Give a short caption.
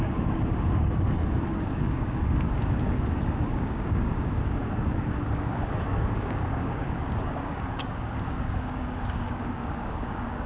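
Wind buffeting on the microphone and wheel rumble from riding along a paved path, with a steady low hum underneath.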